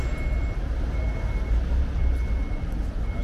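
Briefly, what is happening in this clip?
Road traffic on a busy street: a steady low rumble of engines from passing vehicles, with a faint high tone sounding on and off.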